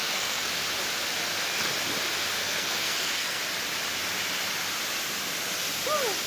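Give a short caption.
Steady rushing of river water with splashing as a person jumps in and swims.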